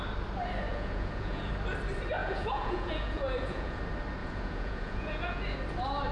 Garer Quartier, Lëtzebuerg, Luxemburg - luxemburg, main station, at the platform
At the platform no.1 of Luxemburg main station. The sounds of a train standing at the platform - engine running - passengers entering the train - a youth group at the platform joking around - the train departure
international city soundmap - topographic field recordings and social ambiences
25 June 2015, 19:30